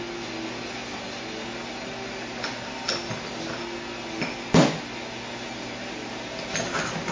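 Turbo 400 transmission gearset parts clinking and knocking as they are handled and set down on a diamond-plate steel bench: a few scattered knocks, one much louder about four and a half seconds in and a short cluster near the end, over a steady hum.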